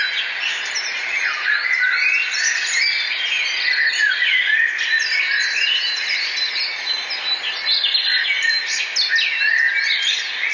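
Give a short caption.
A dense, steady chorus of many small birds chirping and calling over one another in short, quick notes.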